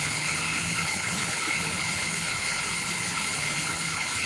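CNC 1610 mini router with a 500 mW laser module engraving: a steady hiss with a faint high whine, and a low stepper-motor hum that starts and stops as the axes make each short move.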